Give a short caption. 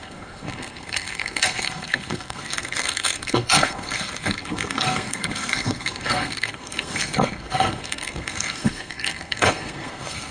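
Crinkling, rustling handling noise broken by several sharp, irregularly spaced clicks and knocks.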